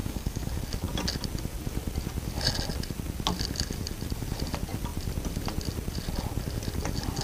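A few faint clicks and light clinks of metal as the Atlas lathe's change gears and their fittings are handled, over a low steady hum.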